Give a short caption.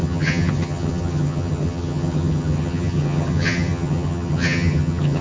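A black-and-white cat grooming itself.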